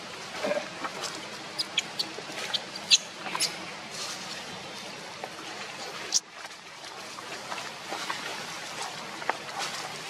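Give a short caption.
Monkeys giving scattered short, high squeaks and clicks over a steady background hiss.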